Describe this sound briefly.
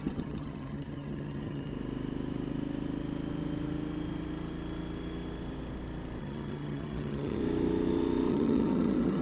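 Yamaha XT1200Z Super Ténéré's parallel-twin engine running under way, with a steady rush of road noise beneath.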